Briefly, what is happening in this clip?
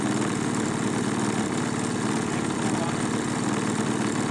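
Converted GL5200M 52 cc two-stroke chainsaw engine on a large model aircraft, running steadily on the ground and spinning its propeller.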